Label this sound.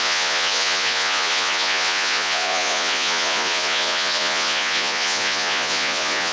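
audience applause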